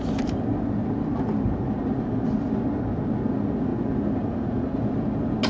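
Steady low background hum of a small room, with a short click near the end.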